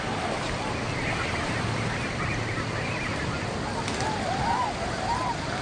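Waterfowl calling: short calls that rise and fall, a few chattering ones early and several in a row near the end, over a steady hiss of outdoor ambience.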